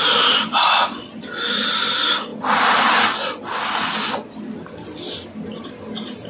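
A man blowing on a forkful of steaming-hot instant noodles to cool them, several rushing puffs of breath in the first four seconds or so, then quieter mouth sounds as he starts to eat.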